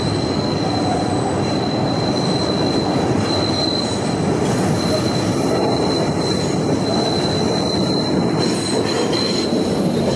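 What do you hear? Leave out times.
A CTA 'L' rapid transit train running by.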